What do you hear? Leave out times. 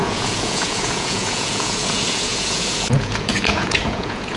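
Food boiling in a cooking pot.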